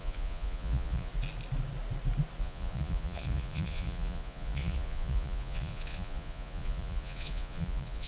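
Underwater audio from a submerged camera: a muffled low rumble of water moving against the housing, rising and falling, with short bursts of faint clicking or rattling about every second or two.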